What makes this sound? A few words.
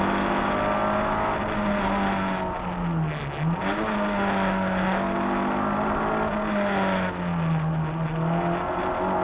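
car engine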